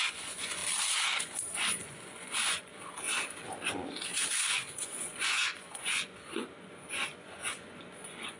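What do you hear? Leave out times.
Freezer frost crunching as it is bitten and chewed: a run of irregular crisp crunches.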